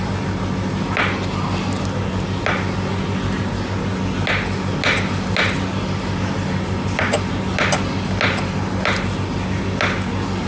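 Kitchen knife chopping through avocado and striking a plastic cutting board, a sharp tap with each stroke, about a dozen taps at an uneven pace, with a low steady hum underneath.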